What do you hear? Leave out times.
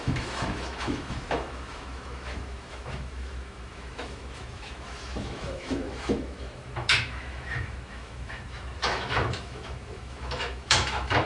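Irregular wooden knocks, taps and clatter from the rails and canopy poles of a wooden folding field bed being handled and fitted into the frame during assembly.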